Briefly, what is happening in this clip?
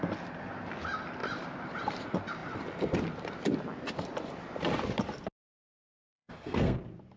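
Footsteps and small handling clicks outdoors, with a crow cawing a few times in the background.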